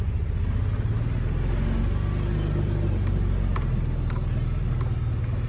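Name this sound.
truck engine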